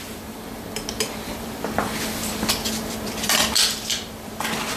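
Irregular crackles and clinks, growing louder through the second half, from another effervescent tablet being added to a bottle of oil and water.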